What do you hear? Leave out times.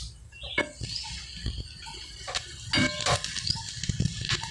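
Bread slices being laid on an oiled tawa.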